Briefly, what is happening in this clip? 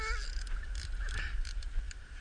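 Steady low rumble of a Suzuki 200 outboard motor running, with wind on the microphone and a few small clicks.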